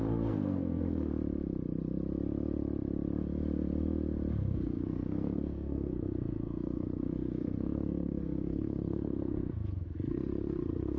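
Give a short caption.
Honda CRF150L dirt bike's single-cylinder four-stroke engine running on an off-road trail ride, its pitch rising and falling with the throttle.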